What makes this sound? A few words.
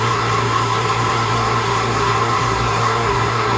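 air compressor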